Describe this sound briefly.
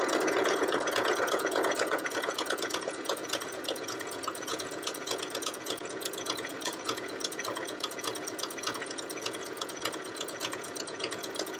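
Janome electric sewing machine running continuously, sewing a satin (filete) zigzag stitch, with a fast patter of needle ticks over its motor hum.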